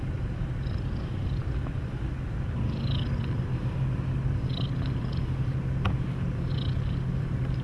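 Cat purring, a faint low steady hum, with a few faint high chirps and a single small click in the background.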